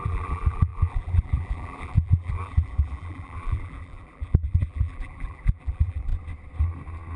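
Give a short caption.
Small dirt bike engine running on a trail ride.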